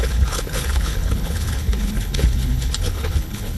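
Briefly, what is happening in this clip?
Close-up eating sounds of crispy fried chicken: crunchy bites, chewing, and crinkling of the paper box and napkin.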